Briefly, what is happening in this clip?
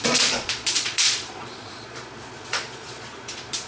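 Irregular crackles and pops of food frying in a pan under a mesh splatter screen.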